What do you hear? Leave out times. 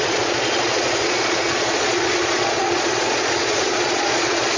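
Jet engines of an Airbus A320 airliner running steadily as it rolls along the runway: a constant, even noise with no change in level.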